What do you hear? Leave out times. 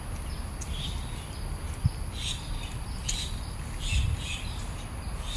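Birds chirping: many short, scattered calls throughout, over a steady low rumble.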